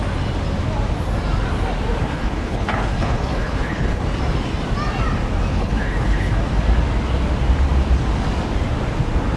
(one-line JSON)
{"title": "Östermalm, Stockholm, Suecia - environment park", "date": "2016-08-01 23:17:00", "description": "Ambient sonor tranquil al parc.\nAmbient sound quiet park.\nAmbiente sonoro tranquilo en el parque.", "latitude": "59.34", "longitude": "18.07", "altitude": "23", "timezone": "Europe/Stockholm"}